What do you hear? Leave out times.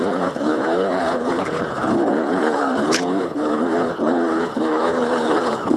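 Enduro dirt bike engine revving up and easing off again and again as the rider works the throttle over a rocky trail, with a few sharp knocks.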